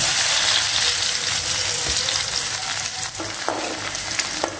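Chopped garlic dropped into hot oil with chopped ginger in a kadai: the oil sizzles loudly the moment it goes in, then the frying eases slightly. A ladle stirs the pan, giving a few light knocks in the second half.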